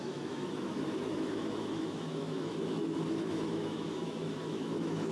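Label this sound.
vacuum cleaner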